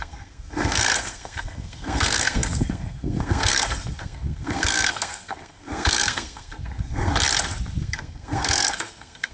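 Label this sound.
motorcycle kickstarter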